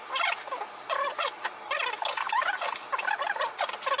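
Fast-forwarded chatter: voices talking at high speed, squeaky and high-pitched, with no low end.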